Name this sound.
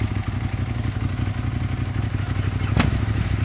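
motorcycle engine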